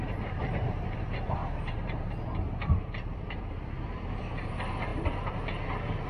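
Caterpillar D6T XL bulldozer working brush: a steady low diesel rumble under a rapid, irregular clanking of its steel tracks, with a heavier knock about two and a half seconds in.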